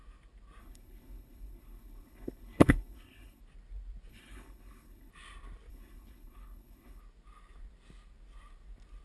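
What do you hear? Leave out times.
A climber breathing hard in quick, rhythmic breaths close to the microphone.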